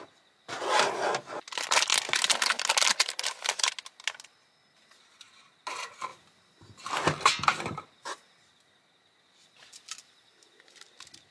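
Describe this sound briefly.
Objects being handled in repeated bursts of rustling and scraping, with sharp clicks and knocks in between.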